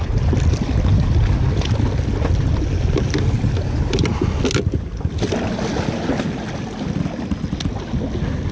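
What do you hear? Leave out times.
Wind buffeting the microphone over waves washing against breakwater rocks.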